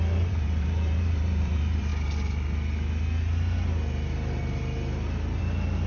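Honda Pioneer 1000-5 side-by-side's parallel-twin engine running at a steady low drone while driving slowly along a dirt trail, heard from inside the cab. The drone eases off slightly about two-thirds of the way through.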